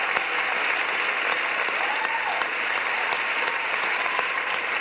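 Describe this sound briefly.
Large audience applauding steadily after a speech.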